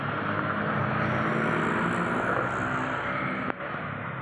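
Steady city street traffic: cars and motorcycles running and passing on the road.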